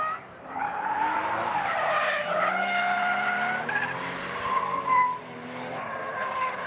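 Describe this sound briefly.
Drift cars sliding through a corner, engines revving hard up and down with tyres squealing and skidding.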